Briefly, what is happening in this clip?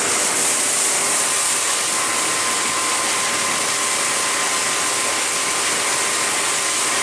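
Boat under way at cruising speed: a steady engine drone under a constant rush of wind and water, with a few faint steady whining tones.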